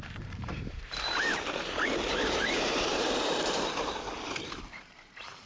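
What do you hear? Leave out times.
Arrma Mojave 4S RC truck's brushless motor whining and revving as the truck is driven, with short rising-and-falling sweeps in pitch over the noise of the tyres.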